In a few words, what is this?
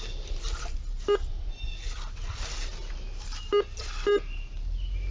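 metal detector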